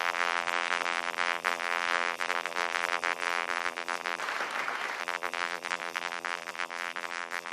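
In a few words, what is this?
audience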